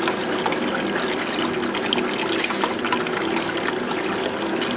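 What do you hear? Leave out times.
A thin stream of sodium hypochlorite solution trickling steadily into a plastic jug of coloured effluent, dosed to bleach out its colour. A faint steady hum runs underneath.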